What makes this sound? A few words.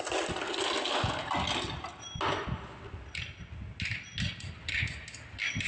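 marbles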